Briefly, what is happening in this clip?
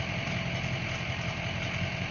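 Tow truck's engine idling steadily.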